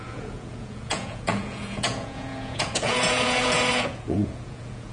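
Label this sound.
laser printer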